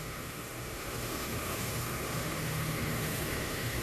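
Lake fountain's tall jet of water spraying and falling back onto the water, a steady hiss, with a faint low hum underneath.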